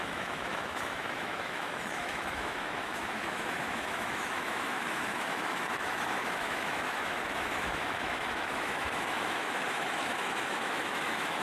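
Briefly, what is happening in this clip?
A monsoon-swollen river in flood, muddy water rushing and churning.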